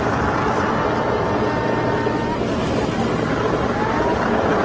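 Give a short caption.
Hydromassage bed running: a steady, loud hum from its pump with the rush of the water jets pounding against the underside of the vinyl cover.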